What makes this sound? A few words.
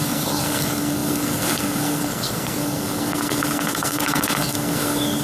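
ambience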